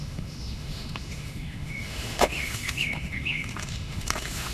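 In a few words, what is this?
mud digging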